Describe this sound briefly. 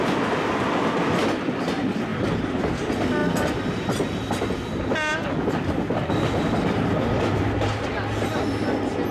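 Passenger train running along the line, heard from an open carriage window: a steady rolling noise with wheels clicking over the rail joints.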